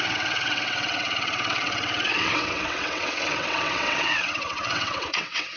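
Motorbike engine running under load as the bike labours slowly through loose sand, its pitch rising and falling. It dies away near the end.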